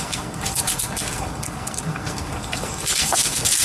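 Border collie puppies on a patio making light, irregular clicking and pattering sounds, in a cluster in the first second and a denser one near the end.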